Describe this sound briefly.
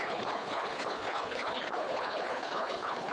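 A roomful of people clapping, with voices mixed in among the applause.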